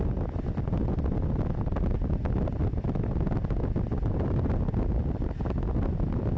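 Inside a moving car's cabin, picked up by a windscreen dashcam: loud, steady road and engine rumble with frequent small clicks and rattles.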